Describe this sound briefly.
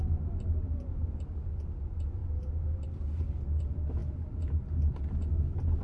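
Cabin noise of a Jaguar I-PACE electric car driving: a steady low tyre and road rumble.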